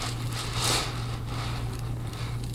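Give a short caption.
Soft rubbing and crinkling of hands working over skin and clothing during a deep-tissue massage, with two brief louder swells of friction, over a steady low hum.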